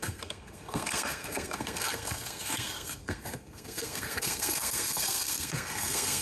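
Cardboard packaging being handled and its flaps opened, with scattered taps and scrapes, then a clear plastic bag crinkling as it is lifted out of the box.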